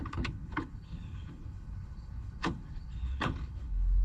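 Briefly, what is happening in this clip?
Irregular clicks, clanks and rattles of power window regulator parts being handled and knocking against the sheet metal inside a bare car door shell.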